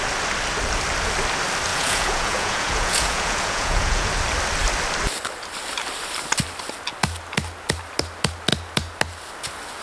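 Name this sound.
knocking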